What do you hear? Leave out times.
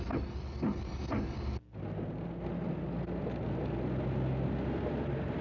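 Traffic and a car engine running under a steady hiss.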